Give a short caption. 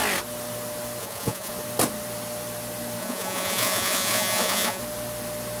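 Bench buffer with loose-leaf cotton buffing wheels.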